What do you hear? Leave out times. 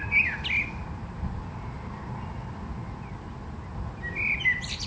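Male Eurasian blackbird singing.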